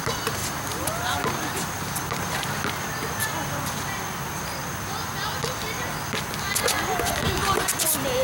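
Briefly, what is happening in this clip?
Basketball bouncing on an outdoor asphalt court during dribbling and layups.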